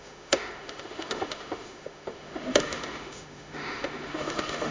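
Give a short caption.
Rag rubbing along a motorcycle drive chain, with scattered light clicks of the metal links and sprocket as the chain is worked by hand.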